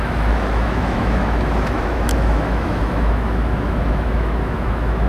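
Steady outdoor background rumble of distant traffic, with one brief tick about two seconds in.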